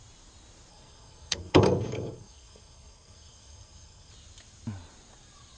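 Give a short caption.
Handling noises in an aluminum jon boat: scattered knocks and clicks.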